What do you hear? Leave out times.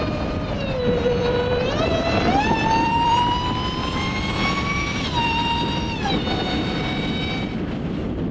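Supercharged Hellcat HEMI V8 under way.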